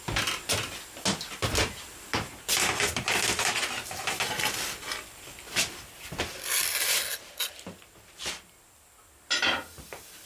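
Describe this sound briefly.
Metal skewers knocking and clattering against a metal tray, with several drawn-out scraping rasps as the skewers are pulled out of whole smoked chickens.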